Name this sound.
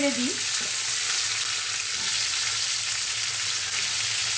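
frying food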